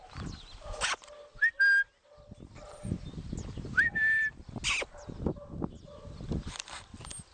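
A person whistles twice, about two seconds apart, each a short note that slides up and then holds. Under the whistles are irregular scuffing and crunching steps on gravelly dirt.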